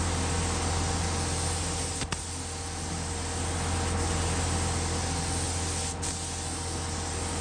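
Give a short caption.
Gravity-feed compressed-air paint spray gun hissing steadily as it sprays paint onto a car body panel, with a few brief breaks.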